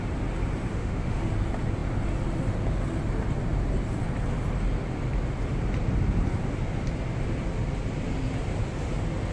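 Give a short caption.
Steady outdoor urban background noise, heaviest in the low end, with no distinct event standing out.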